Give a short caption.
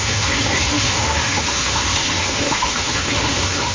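Kitchen tap running full into a stainless steel sink as small mushrooms are rinsed in a plastic colander.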